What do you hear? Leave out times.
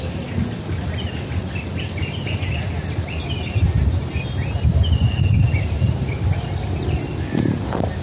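Outdoor insect chorus: crickets trilling steadily and high.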